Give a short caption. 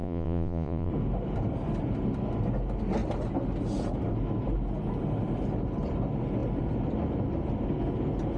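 Crawler bulldozer on the move, heard from inside the cab: the diesel engine runs steadily under the clatter of the tracks, with a few short clicks and knocks.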